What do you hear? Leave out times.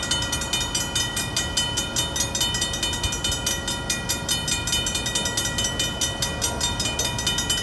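Crossing activating.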